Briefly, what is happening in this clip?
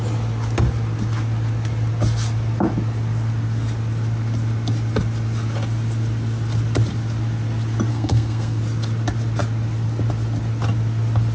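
Scattered light clicks and knocks of kitchen handling, over a steady low hum.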